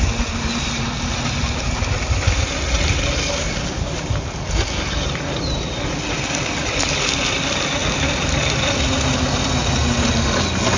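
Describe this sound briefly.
Razor MX250 electric dirt bike's motor giving a steady low hum as it rides along a sidewalk.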